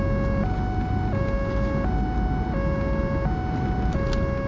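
Ambulance siren going in a steady two-tone hi-lo pattern, each note held for about two-thirds of a second, over a low vehicle rumble.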